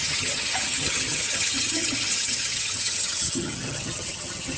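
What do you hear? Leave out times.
Kitchen faucet running a steady stream into a sink basin, splashing into water standing over the drain, as the drain of a clogged sink is tested.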